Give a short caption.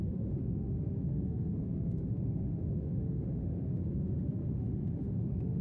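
Jet airliner cabin noise in flight: a steady, deep rush of engine and airflow noise heard inside the cabin.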